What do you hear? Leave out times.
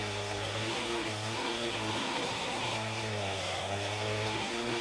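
A large chainsaw running at full throttle, cutting through a thick log. The engine note wavers continuously as the chain bogs and recovers under load in the cut.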